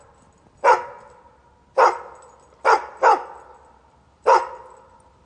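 Small long-haired dog barking: seven single, sharp barks about a second apart, with two in quick succession midway, each trailing off in a short echo.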